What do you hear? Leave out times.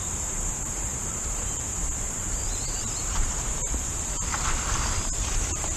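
Steady high-pitched drone of an insect chorus.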